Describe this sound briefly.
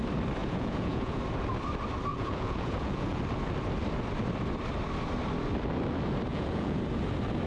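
Go-kart engine running hard at racing speed.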